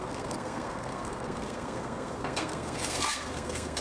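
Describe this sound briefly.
Food sizzling steadily on a hot griddle.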